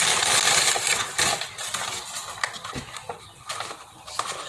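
Paper takeout bag rustling and crinkling as food is pulled out of it: loud at first, then fading after about a second and a half to a few soft crinkles and taps.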